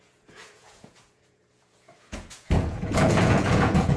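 Dunk on a mini basketball hoop hung over a door: a thump about two and a half seconds in, then the hoop and door rattling and banging for about a second and a half.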